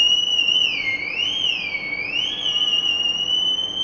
tondate.de: deutsches museum, halle - tondatei.de: deutsches museum, theremin
dilettantisches spiel mit dem theremin